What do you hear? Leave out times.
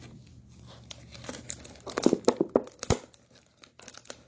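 A puppy chewing and tugging at the torn plastic shrink-wrap label of a plastic protein-shake bottle: irregular crinkling and tearing of thin plastic, coming in bouts with short pauses.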